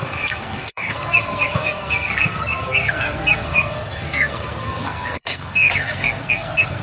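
Birds chirping: quick runs of short, high chirps that fall in pitch, about four or five a second, broken twice by an instant's dropout in the sound, with a few sharp clicks.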